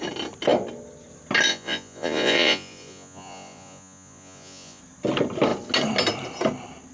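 Steel parts clinking and clanking as they are handled and test-fitted by hand. There is a sharp knock about half a second in, a bunch of clinks around one and a half to two and a half seconds in and another near the end.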